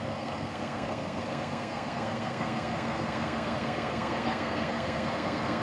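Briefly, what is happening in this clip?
Diesel shunting locomotive engine running steadily, slowly growing louder.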